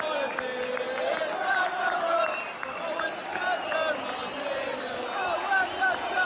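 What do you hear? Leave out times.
Football crowd singing and shouting in the stands.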